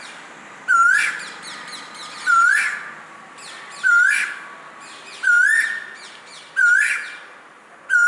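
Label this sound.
koel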